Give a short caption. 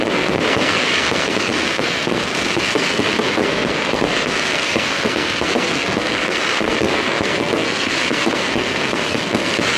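Fireworks going off in a dense, unbroken barrage of bangs and crackling as aerial shells rise and burst.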